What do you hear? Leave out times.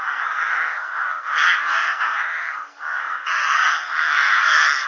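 Carrion crows cawing.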